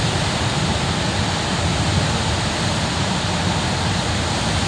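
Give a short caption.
Steady road and tyre noise with low engine rumble heard inside a moving car's cabin, an even, unbroken rush.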